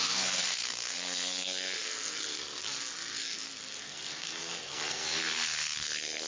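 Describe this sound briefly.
Dirt bike engines revving hard as the motorcycles race past, the pitch climbing and dropping again and again.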